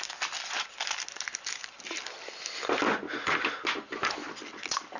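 Sticky tape and sandpaper crinkling and crackling as they are handled and pressed down onto a plastic slot-car track, with many small clicks and a louder rustle about three seconds in.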